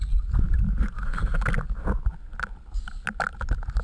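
Water sloshing against a waterproof action camera held at and just under a swimming pool's surface, heard muffled: a low rumble with many irregular clicks and knocks.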